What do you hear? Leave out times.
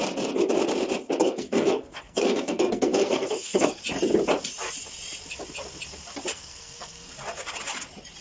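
Steel tiling trowel clinking and scraping against a ceramic wall tile as tile adhesive is scooped and spread on its back, with tiles knocked into place. Many sharp clicks and knocks.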